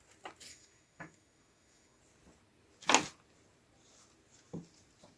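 A few faint rustles and short scuffs in a quiet room. The loudest comes about halfway through and lasts about a quarter of a second.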